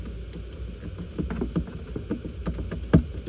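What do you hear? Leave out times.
Irregular knocks, clicks and rattles of parts and tools being handled.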